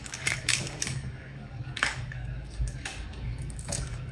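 Raw giant river prawn's shell being peeled off by hand: irregular small clicks and crackles of shell cracking and snapping, over a steady low hum.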